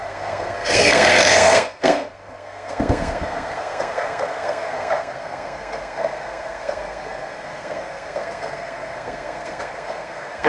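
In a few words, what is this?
power tool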